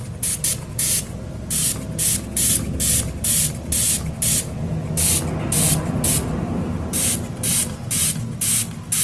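Small spray bottle misting water onto watercolour paints in a plastic palette, pumped in quick short hissing spritzes, about two a second.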